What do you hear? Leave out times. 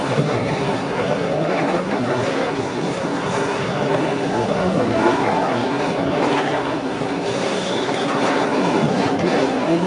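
Freight train's covered hopper wagons rolling past close by: a steady rumble of steel wheels on the rails, with scattered clicks over the rail joints and a few brief wheel squeals.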